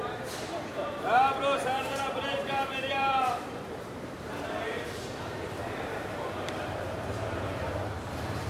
Athinas, Athina, Grèce - Municipal central market